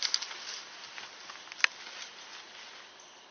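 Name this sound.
insect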